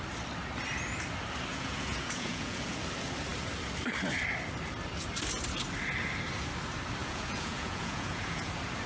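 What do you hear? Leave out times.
City street traffic with vehicle engines running, a steady low rumble.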